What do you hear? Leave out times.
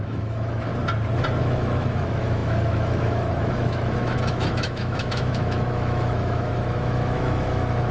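Polaris Ranger side-by-side utility vehicle running under way, its engine a steady low drone.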